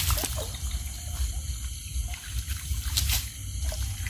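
Water in a ditch sloshing and trickling as it is disturbed, with a short splash right at the start and another about three seconds in.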